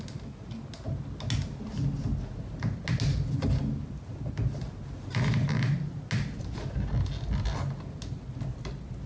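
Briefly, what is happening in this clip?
Hard plastic parts of a nitro RC truck being handled as its fuel tank and retaining clip are worked into the chassis: irregular small clicks and knocks.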